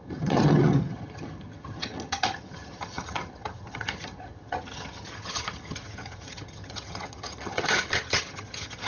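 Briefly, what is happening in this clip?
Coins being handled and put into a wooden box: irregular clinks and clicks of metal on metal and wood.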